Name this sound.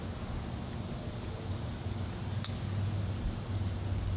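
golf shot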